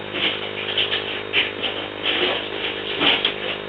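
Steady electrical hum on a CCTV camera's audio feed, with a few short faint clicks and knocks over it, the sharpest about three seconds in.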